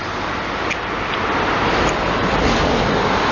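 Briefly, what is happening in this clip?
Traffic on a busy road.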